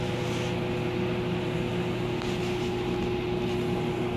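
Steady machine hum with several steady tones, the kind an electric fan or air-conditioning unit makes, with one faint click about two seconds in.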